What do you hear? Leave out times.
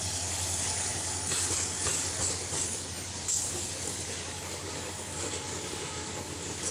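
WDG4D diesel freight locomotive running as it approaches and passes close by, its engine hum swelling to a peak.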